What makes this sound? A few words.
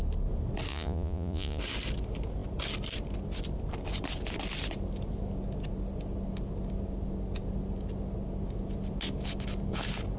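wrapping paper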